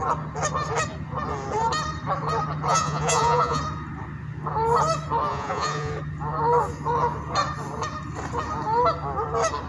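Geese honking, many short calls repeated and overlapping throughout, over a low steady hum.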